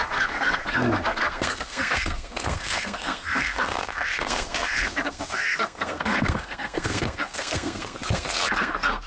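A flock of Khaki Campbell ducks quacking and chattering continuously, many calls overlapping, with a few sharp knocks in among them.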